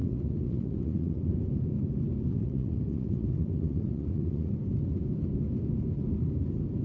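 Steady low rumble of an Airbus A321-231's IAE V2500 turbofan engines and rushing airflow, heard inside the passenger cabin during the climb after takeoff.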